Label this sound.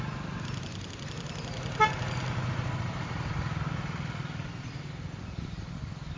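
vehicle horn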